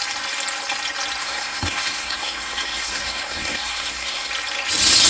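Chicken thighs sizzling gently in hot oil in a cast-iron tagine, with one soft knock about two seconds in. Near the end the frying turns suddenly much louder, a dense, spattering sizzle.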